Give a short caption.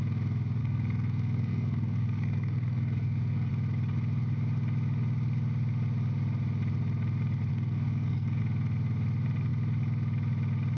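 Light aircraft's piston engine and propeller running steadily in cruise flight, heard from inside the cockpit.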